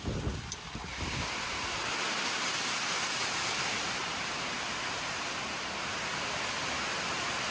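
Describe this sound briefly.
Rain falling, with gusts of wind buffeting the microphone as low rumbling thumps.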